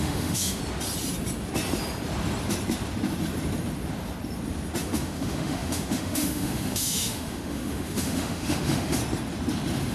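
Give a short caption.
Freight train of autorack cars rolling slowly past: a steady rumble of steel wheels on the rails, with clicks from the wheels.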